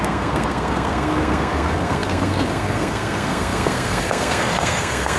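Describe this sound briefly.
Steady urban road traffic: a continuous wash of passing cars.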